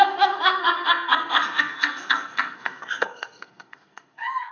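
A person laughing in quick rhythmic bursts, about five a second, that trail off over a few seconds.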